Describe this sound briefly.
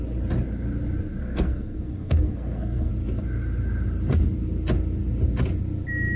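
A Kia Forte's engine idling steadily, heard from inside the cabin as a low rumble. Scattered clicks and knocks come over it.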